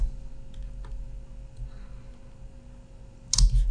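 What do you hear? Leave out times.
Clicks from drawing at a computer, some with dull knocks.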